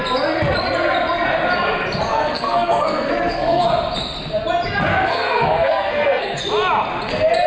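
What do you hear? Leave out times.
A basketball bouncing with short thuds on a hardwood gym floor during play, under steady echoing chatter of players and spectators in a large gymnasium.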